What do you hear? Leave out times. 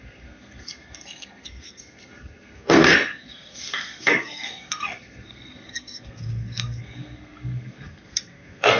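Metal-cased dial thermometers and gauges being handled and set on a wooden table.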